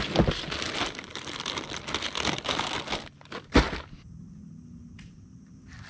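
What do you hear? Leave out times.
Crinkling of a plastic soft-bait bag being handled.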